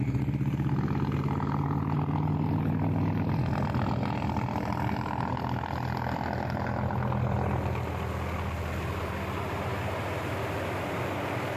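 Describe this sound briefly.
Helicopter running close by as it comes in to land: a loud, steady engine and rotor sound.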